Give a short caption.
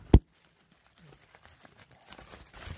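Two sharp knocks.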